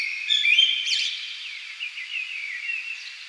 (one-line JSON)
{"title": "Barcelona, España - (...) Dawn at home", "date": "2012-06-10 06:00:00", "description": "Dawn at home.\nRecorder: AETA - MIXY\nMicrophones: Primo EM172\n| Mikel R. Nieto | 2012", "latitude": "41.41", "longitude": "2.16", "altitude": "87", "timezone": "Europe/Madrid"}